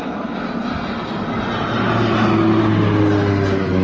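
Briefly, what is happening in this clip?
Light propeller aircraft passing overhead.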